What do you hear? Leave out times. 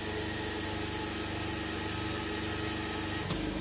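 Cylinder boring bar's electric motor running with a steady hum.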